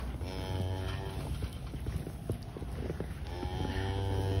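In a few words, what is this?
cow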